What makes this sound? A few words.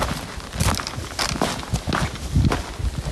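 footsteps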